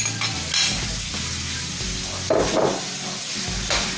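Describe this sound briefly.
Stir-fry for pancit bihon sizzling in a pan while it is stirred: a steady sizzle with several sharp scrapes and knocks of a utensil against the pan.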